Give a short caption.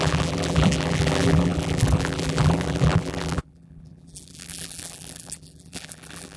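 Hands crushing and crumbling dry gym chalk, a dense crunchy crackle of chunks breaking into powder.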